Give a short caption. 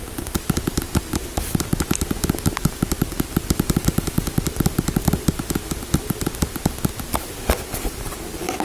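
Close, rapid tapping.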